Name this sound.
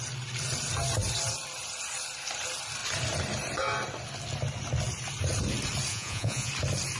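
sink water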